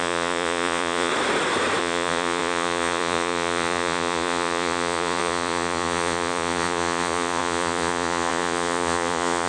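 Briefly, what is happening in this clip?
Steady rush of water flowing down a narrow canal.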